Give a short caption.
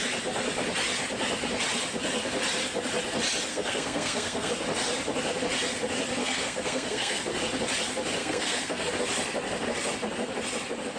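Narrow-gauge steam train running, heard from an open carriage window close behind the locomotive: a steady rhythm of beats over a rumble of wheels on rails.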